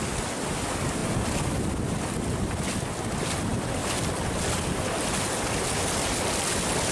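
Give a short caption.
Sea surf washing on the beach, with wind blowing across the microphone: a steady, loud rush of noise.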